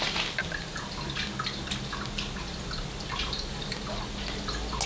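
Soft wet clicks and pops of a man puffing on a small Butz Choquin tobacco pipe, with a sharper click right at the start and another near the end.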